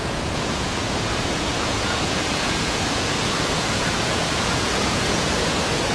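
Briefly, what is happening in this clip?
Steady rushing noise, even and without pattern.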